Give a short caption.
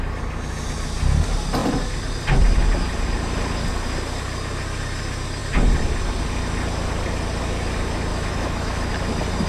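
Narrowboat's inboard diesel engine running steadily at low cruising speed, with a few brief low thumps now and then.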